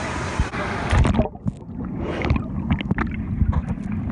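Steady din of the waterpark pool, then a splash about a second in as the camera plunges underwater: the sound turns muffled, with gurgling and knocks, until it comes back up near the end.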